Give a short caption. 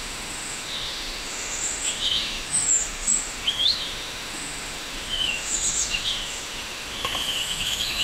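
Birds chirping and calling outdoors: many short, quick high calls that slide up and down, some in fast trills, over a steady faint hiss.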